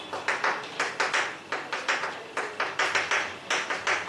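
Quick, irregular taps and short strokes of drawing on a teaching board, about four a second.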